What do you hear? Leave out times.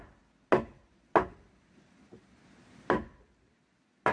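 A block of wood striking the planks of a wooden floor.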